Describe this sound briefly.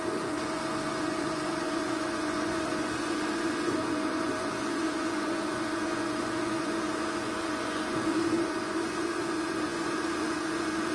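Forte SBA 241 twin-pillar horizontal bandsaw running: a steady motor hum.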